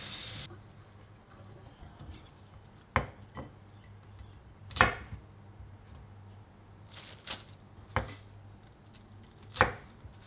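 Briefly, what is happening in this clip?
Chef's knife chopping green onions and celery on a bamboo cutting board.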